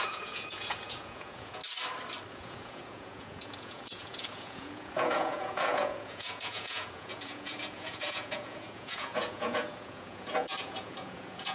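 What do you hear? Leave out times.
Steel smoker parts being handled and fitted: the wire-mesh side shelf and the sheet-steel body clank and rattle in irregular metal knocks, a few of them ringing briefly.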